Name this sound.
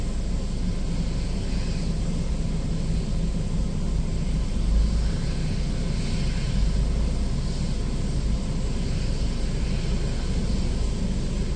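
aircraft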